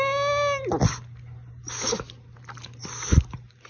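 Boston terrier howling: one long drawn-out note that rises slowly in pitch and breaks off about a second in. It is followed by three short, quieter noisy bursts.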